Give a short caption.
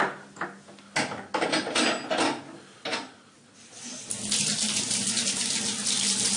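A few sharp knocks and clicks.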